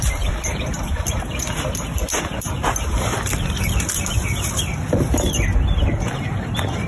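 Footsteps on dirt as a person walks behind a leashed dog, with scattered light clicks over a low, steady rumble on the microphone.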